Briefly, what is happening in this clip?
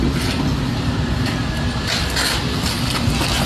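Gas-fired crucible furnace burner running with a steady low roar, with a few short metallic clinks and scrapes from the tongs and lid.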